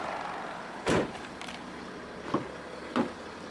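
Three sharp clunks of the BMW X5's doors being handled: a loud one about half a second in, then two lighter ones about half a second apart near two seconds in. A faint whirr comes just before the first.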